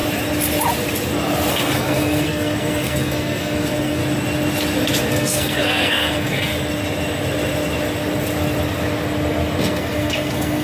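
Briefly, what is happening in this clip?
Electric lift in a metro station running, a steady low rumble with a constant hum as the car comes to the landing.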